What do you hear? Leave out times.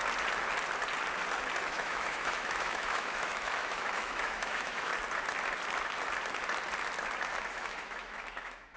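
Audience applauding steadily in a theatre.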